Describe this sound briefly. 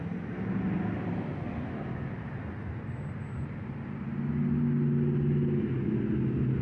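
Car engine and road traffic.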